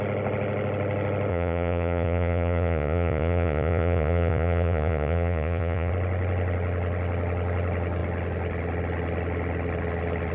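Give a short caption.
Supercharged 6.2-litre HEMI V8 of a 2021 Dodge Charger SRT Hellcat Widebody, exhaust with a 3-inch mid-muffler delete, cold-starting: a brief crank.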